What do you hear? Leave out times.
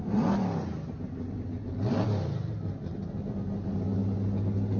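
Big-block Chevy V8 of a drag-racing Chevelle station wagon idling.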